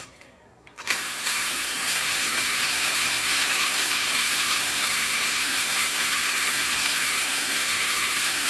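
Small cordless drill starting about half a second in and running steadily, its motor whirring as it drills a small pin hole into a tiny part.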